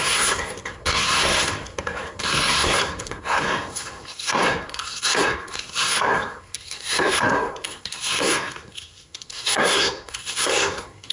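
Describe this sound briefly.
Chef's knife cutting a peeled onion on a bamboo cutting board, the blade knocking on the wood with each stroke.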